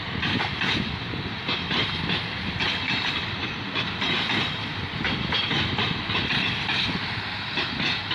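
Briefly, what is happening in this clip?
Siemens Desiro diesel multiple unit passing, its wheels clicking over the rail joints in quick irregular succession over a steady rumble.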